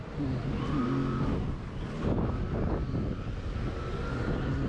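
A car engine running close by, among street noise.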